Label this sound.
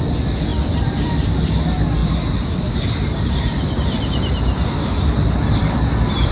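thunder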